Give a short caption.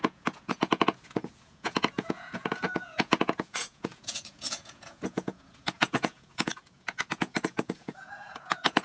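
Wooden mallet tapping a carving chisel into wood, in quick bursts of sharp knocks with short pauses between them.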